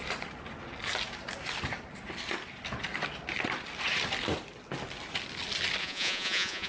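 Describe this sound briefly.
Cardboard tearing and plastic packaging crinkling as a box of ready-to-bake cookie dough is opened and its plastic tray of dough pulled out, in irregular crackles and clicks.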